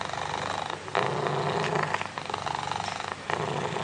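Black Persian cat purring, faint and steady. The purr grows louder and softer in turn about every second as the cat breathes in and out.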